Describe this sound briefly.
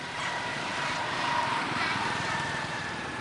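A small-engined motor vehicle passing on the road.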